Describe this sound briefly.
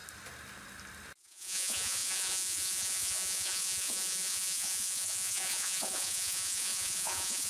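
Chopped garlic and ginger sizzling in hot oil in a nonstick wok, with a spatula stirring and scraping.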